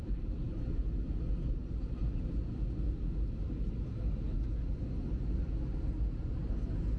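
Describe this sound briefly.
Steady low rumble of a vehicle in motion, even and unbroken throughout.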